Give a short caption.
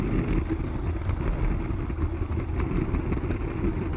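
Steady rolling rumble and clatter of a small garden-railway train's wheels and running gear on 45 mm gauge track, heard from a camera riding on the train.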